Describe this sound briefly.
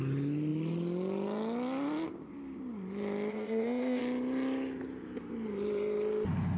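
Several cars accelerating hard one after another, each engine revving up in pitch through the gears and dropping back at the upshifts.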